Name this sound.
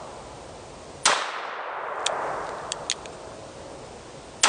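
revolver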